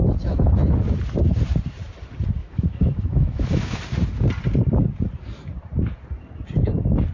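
Wind rumbling on the microphone under indistinct voices, with a brief burst of hiss about three and a half seconds in.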